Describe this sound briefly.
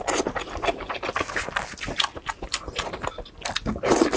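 Close-miked eating: biting and chewing soft skewered fish cakes and fish balls.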